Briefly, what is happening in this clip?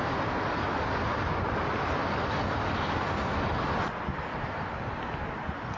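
Steady rushing of wind and distant city traffic, heard from high above the city.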